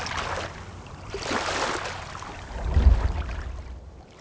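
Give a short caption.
Canoe paddles dipping and pulling through lake water, with several swells of splashing, gusts of wind rumbling on the microphone and a few bird chirps.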